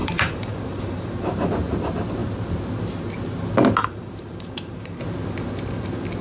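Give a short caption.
Pen writing on notebook paper: faint, soft scratching strokes.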